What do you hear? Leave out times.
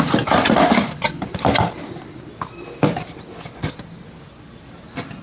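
Handling of an unboxed TV box's packaging and accessories.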